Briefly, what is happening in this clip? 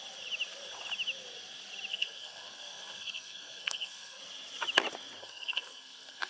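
A small creature chirping steadily in the background.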